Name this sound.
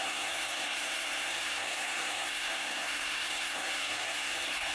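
jigsaw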